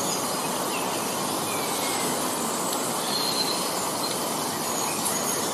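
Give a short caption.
Steady outdoor ambient hiss in a garden, with a few faint, short, high bird chirps.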